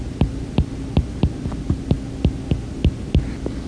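Stylus tapping on an iPad's glass screen during handwriting: short clicks about three times a second, over a faint steady hum.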